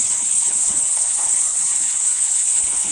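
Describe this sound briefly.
Bonda batter balls deep-frying in hot oil in a kadai: a steady, high sizzle of oil bubbling around the fritters as they fry to golden brown.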